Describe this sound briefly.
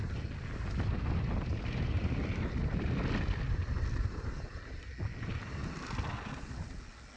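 Wind rushing over the camera microphone, with the rumble of a mountain bike's tyres on a dirt trail, as it rides downhill at speed.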